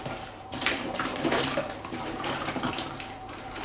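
Rustling and light clattering of small objects being handled close to the microphone, an irregular run of small knocks and scuffs.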